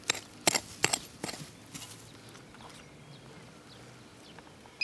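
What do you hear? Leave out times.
Dry grass and stalks crackling with quick runs of sharp clicks as they are trodden and swept through.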